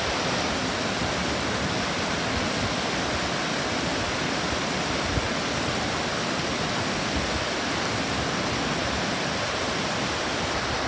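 Steady rush of stream water pouring over a low weir.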